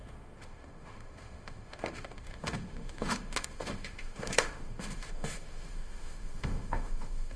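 Footsteps and irregular knocks on a wooden floor, a string of sharp taps spread over several seconds, over a low rumble.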